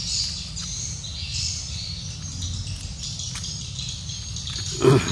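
Pondside ambience: a steady, high chirring of insects mixed with bird chirps. A brief, louder, lower sound cuts in about five seconds in.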